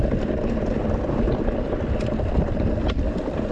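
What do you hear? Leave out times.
Mountain bike descending a rough trail: steady noise of wind on the microphone and tyres rumbling over the ground, with frequent rattling clicks from the bike.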